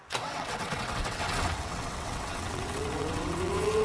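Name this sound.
truck engine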